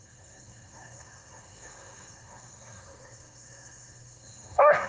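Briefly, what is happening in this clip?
A dog barking in quick runs of short, evenly pitched barks.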